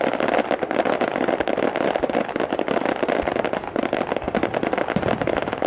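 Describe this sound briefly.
A rapid fireworks barrage: shells and bursts go off so close together that the bangs and crackle merge into one continuous rumble.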